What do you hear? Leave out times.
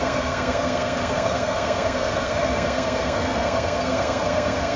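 Camp Chef pellet grill's combustion fan running with a steady, even hum.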